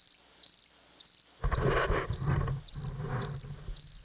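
Night insects chirping in short, high, evenly spaced trills, about two a second. About one and a half seconds in, a loud rough noise, heaviest low down, covers them for about two seconds.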